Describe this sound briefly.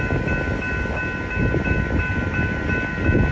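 Railroad crossing warning bell ringing rapidly and steadily while the gates stay down after the train has cleared.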